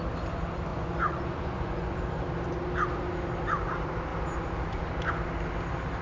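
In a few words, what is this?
bird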